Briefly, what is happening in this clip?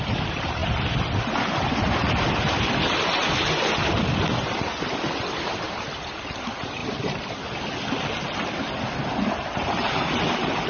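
Small sea waves washing against a rocky shoreline.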